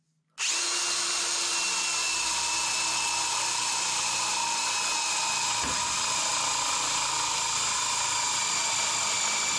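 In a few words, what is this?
cordless drill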